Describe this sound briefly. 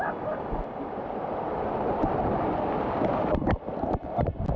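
A waterfall pouring and splashing close to the microphone, a steady rushing of water.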